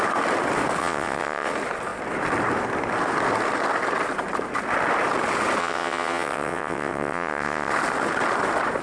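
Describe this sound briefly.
Skiing downhill: ski edges scraping and carving on groomed snow, with wind on the helmet-mounted microphone.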